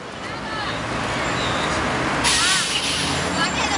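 City street traffic: steady engine hum from passing vehicles, with indistinct voices of passers-by. A sudden hiss comes in about two seconds in.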